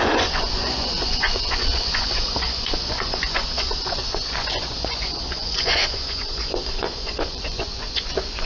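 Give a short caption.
Close-up eating sounds.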